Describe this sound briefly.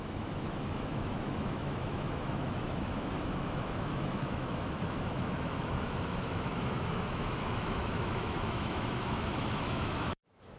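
Steady rushing of a fast, silt-laden river over rapids, a continuous roar with no distinct events.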